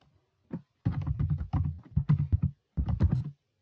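Computer keyboard being typed on, several quick runs of keystrokes with short pauses between them.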